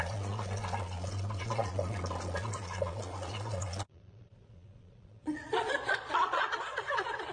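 A tap runs in a steady stream onto a cat sitting beneath it, with a low hum under the splashing, for about four seconds before cutting off abruptly. After a quieter stretch, dogs play-fighting give a loud run of short, pitch-bending yelps and barks that fades out near the end.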